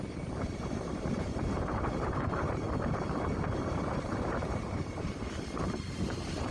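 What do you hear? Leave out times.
Steady mechanical drone of a fishing boat's engine at sea, with uneven wind noise buffeting the microphone and a few faint high steady tones.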